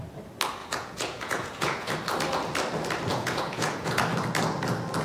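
Scattered hand clapping from a small audience, starting about half a second in and filling out into a light, uneven round of applause.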